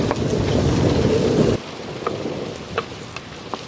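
Sliced onions and green chillies frying in hot oil in a clay pot, stirred with a wooden spoon that gives a few light knocks against the pot. A low rushing noise fills the first half and stops abruptly just under two seconds in.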